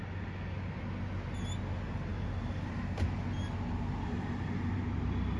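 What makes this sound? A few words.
ambient noise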